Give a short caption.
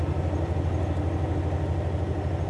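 Semi-truck's diesel engine running steadily under way, heard from inside the cab: a low drone with a fast, even beat.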